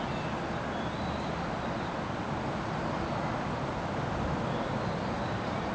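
Steady running noise from a stationary EF64 electric locomotive, with no distinct knocks or horn.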